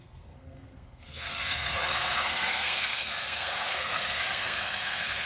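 Hot oil in a wok sizzling as a slab of marinated pork belly goes in; the sizzle starts suddenly about a second in and then holds steady.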